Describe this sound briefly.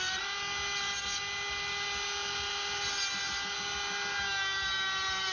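Handheld rotary tool running at high speed against a bolt clamped in a vise.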